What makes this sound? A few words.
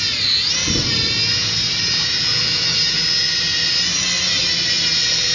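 quadcopter drone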